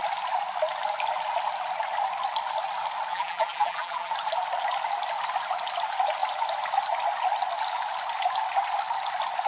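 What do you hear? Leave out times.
Running water trickling and splashing steadily into water.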